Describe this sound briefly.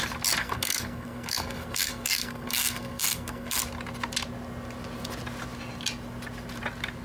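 Small 3/16-inch socket ratchet clicking in several short runs of rapid clicks, with pauses between, as it backs out small circuit-board screws.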